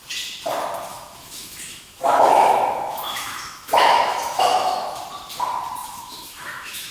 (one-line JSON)
{"title": "Aumetz, France - A dam into the mine", "date": "2016-03-20 10:15:00", "description": "In an abandoned iron underground mine, sounds of the drops falling into a gigantic water pool.", "latitude": "49.43", "longitude": "5.95", "altitude": "398", "timezone": "Europe/Paris"}